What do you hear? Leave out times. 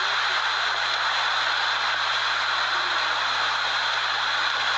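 Tornado winds rushing past the house as one loud, steady noise.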